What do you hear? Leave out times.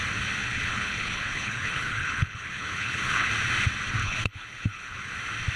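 Skis hissing and scraping over soft, chopped-up snow under a wind rumble on the body-mounted camera's microphone.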